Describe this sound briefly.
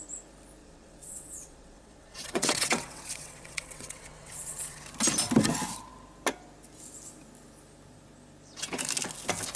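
Firewood logs cracking and splitting in a water-hydraulic wood splitter as the wedge forces them apart, with knocks of logs and split pieces being handled, about a dozen sudden bursts at uneven intervals. Several of the cracks carry a short squeal.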